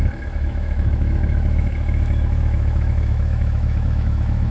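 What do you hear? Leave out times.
Chevrolet Corvette Stingray's 6.2-litre V8 idling steadily with a deep, even hum.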